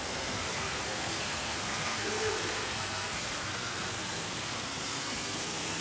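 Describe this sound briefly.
Hot tub jets running, a steady rush of churning water and air.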